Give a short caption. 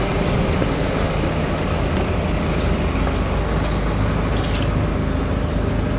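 Steady outdoor background noise with a low mechanical hum and a few faint clicks.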